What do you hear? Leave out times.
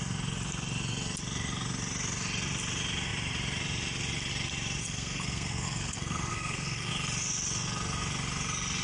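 Crunchy chewing of raw jicama slices, with a few faint clicks, over a steady low outdoor rumble.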